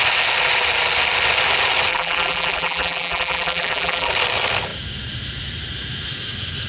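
Miniature plastic model of a single-cylinder diesel engine running, its flywheel spinning with a steady mechanical whir that stops abruptly about four and a half seconds in.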